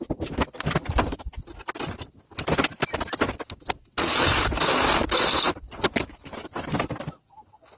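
Work noise from installing fiber-cement shake siding: a run of knocks and clicks from handling tools and shingles. About halfway through comes a loud, harsh burst lasting about a second and a half.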